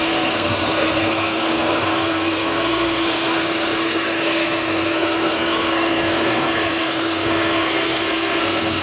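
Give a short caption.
Vacuum motor running steadily with a constant hum, with no change in pitch or level.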